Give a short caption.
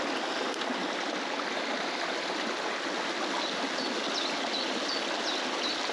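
Small brook rushing and splashing over stones in a shallow riffle, a steady even water noise.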